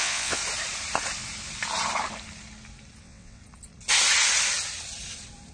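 Hot tempering oil with fried onion, mustard seeds and fenugreek poured from a steel pan into a clay pot of fish curry, sizzling with a loud hiss that dies away over a couple of seconds. A second pour, about four seconds in, sets off another hiss that fades in the same way. A few light clinks of a steel ladle come between the two.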